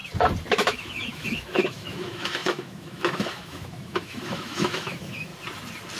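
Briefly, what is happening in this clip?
Farm poultry clucking, with rapid high chirping and scattered sharp knocks and clatters.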